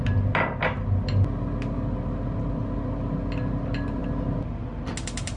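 Spoon stirring sauce in a small glass bowl, with two sharp clinks against the glass about half a second in and a few lighter taps after. Near the end, a gas stove's igniter starts clicking rapidly, about ten clicks a second.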